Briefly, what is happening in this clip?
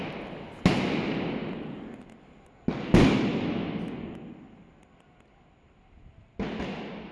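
Firecrackers going off.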